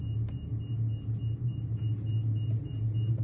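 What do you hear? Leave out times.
Rolls-Royce Trent 700 turbofan engine of an Airbus A330-200 starting up, heard inside the cabin. A low hum grows steadily louder and rises a little in pitch as the engine spools up.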